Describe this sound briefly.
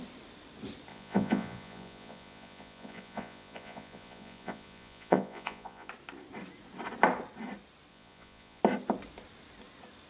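Hex screwdriver turning machine screws through an anti-backlash nut into the actuator's top plate, driven in only loosely: scattered small clicks, taps and short scrapes of the tool and screws against the parts.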